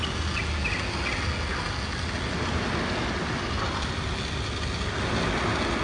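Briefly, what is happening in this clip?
Steady low outdoor background rumble.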